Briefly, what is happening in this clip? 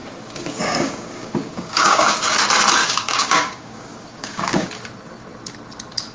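Small handling sounds from hands working a vinyl cover over a motorcycle seat base and poking through it with an awl.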